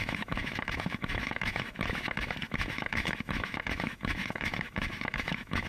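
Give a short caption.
Running footsteps on a dirt track, a steady rhythm of scuffing footfalls mixed with crackling handling noise from a body-worn camera.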